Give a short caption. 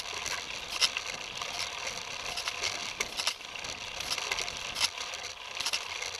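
Titus FTM mountain bike ridden over a forest dirt trail, heard from a camera mounted on the frame: steady tyre noise on the ground with the bike rattling and many small clicks and knocks.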